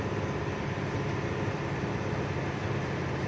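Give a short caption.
Steady drone of a bus engine heard inside the cabin while the bus drives along.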